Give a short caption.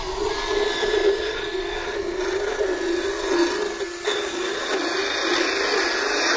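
Motorized equine dental float grinding down a horse's teeth, a steady grinding whose pitch wavers slightly as it works.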